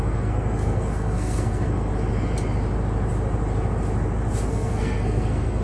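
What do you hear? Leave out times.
Tour boat's engine running steadily, a constant low hum.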